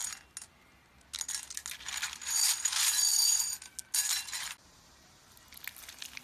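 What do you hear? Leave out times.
Handfuls of plastic acrylic gems poured into a glass bowl, clattering and clinking against the glass in three separate pours, with a bright ring from the bowl.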